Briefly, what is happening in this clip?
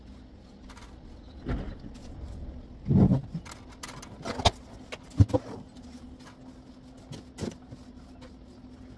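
Household cleaning sounds.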